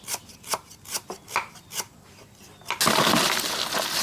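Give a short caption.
Knives chopping on wooden cutting boards, a long run of irregular sharp chops.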